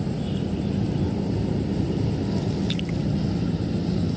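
Steady low rumble of motor vehicle traffic, with a constant engine hum and no break.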